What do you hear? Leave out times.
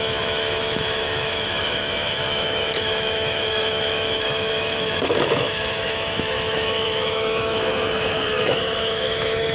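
K'nex ball lift running: a steady motor-and-gear whine from the plastic mechanism, with a few sharp plastic clacks of balls knocking against the track and lift.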